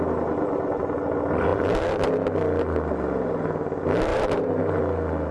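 2022 Ram 1500 Rebel G/T's 5.7-litre Hemi V8 with eTorque running through its Mopar performance exhaust, idling with a deep burble and revved up twice from idle.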